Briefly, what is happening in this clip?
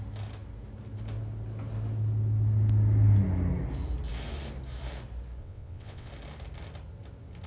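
Low steady hum of bass transducers pressed against the legs, playing a 40 Hz vibroacoustic tone.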